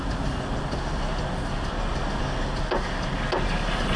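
Steady low hum of a car's cabin while stopped at an intersection, with two sharp clicks about half a second apart near the end.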